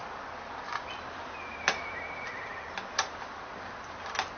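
Pliers gripping and turning a small button-head screw on a folding propeller mount: a few sharp, irregular metal clicks, the loudest about two seconds in.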